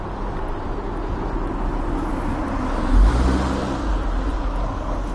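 City street traffic noise: a steady rumble of cars on the road, with one car passing close by about halfway through.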